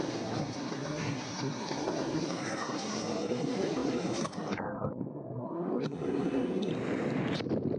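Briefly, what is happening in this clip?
Class III whitewater rapid rushing loudly around a kayak, heard with wind and water noise on a boat-mounted camera's microphone.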